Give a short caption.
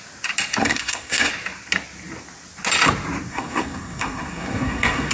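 Hand tools on the timing end of a VW 1.4 TSI engine: irregular sharp metallic clicks and clinks of a wrench and socket working the camshaft sprocket bolts as they are tightened to torque and angle.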